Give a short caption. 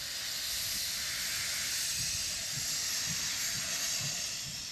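Class 52 two-cylinder 2-10-0 steam locomotive moving slowly with its cylinder drain cocks open.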